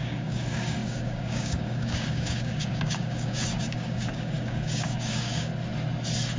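Space heater running on low with a steady low hum, under faint rustling and a few light clicks of handling.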